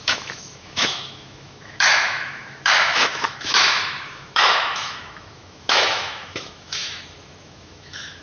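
Footsteps crunching in snow, about one step a second, each crunch sharp at the start and fading quickly.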